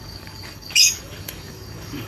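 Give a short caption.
An insect chirping steadily in the background, a high note pulsing rapidly and evenly.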